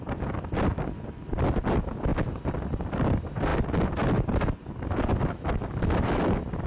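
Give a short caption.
Heavy wind buffeting the microphone of a camera on a motorcycle at highway speed, swelling and dipping in gusts, over the noise of the motorcycles riding in the group.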